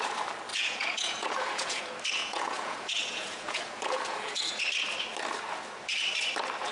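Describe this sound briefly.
A tennis rally on a hard court.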